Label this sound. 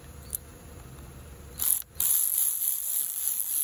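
impact wrench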